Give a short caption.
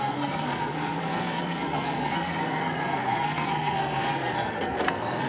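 Electric motors and gearboxes of radio-controlled scale crawler trucks whining, the pitch rising and falling with the throttle as they crawl over rocks, over the rush of a shallow river.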